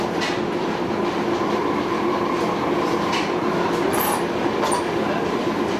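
Old stationary engines running, a steady mechanical clatter with a held hum and a fainter higher tone, and a few sharp ticks scattered through it.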